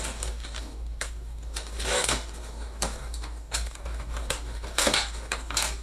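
Rigid plastic packaging tray and its cover crinkling and clicking as hands work at its stapled edges. Scattered clicks, with louder crinkles about two and five seconds in.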